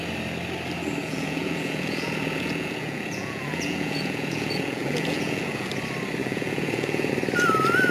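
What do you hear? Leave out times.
A motor engine running steadily.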